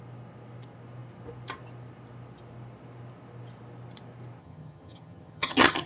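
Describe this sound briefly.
Small scissors cutting a strip of fiberglass Teflon tape as the tape is handled: a few faint clicks.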